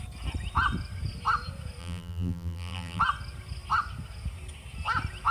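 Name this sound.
bird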